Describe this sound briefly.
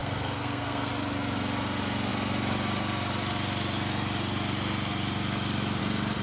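Small Briggs & Stratton gasoline engine of a compact mini excavator, running steadily without revving.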